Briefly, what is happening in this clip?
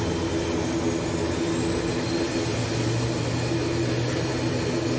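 ATR 72-600's Pratt & Whitney PW127M turboprop engines running while the aircraft taxis, heard from inside the cockpit as a loud steady drone with a mid-pitched hum.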